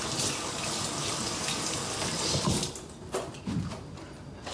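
Kitchen faucet running, with hands rinsing under the stream; the water stops about two and a half seconds in, at a sharp knock, and a few soft taps follow.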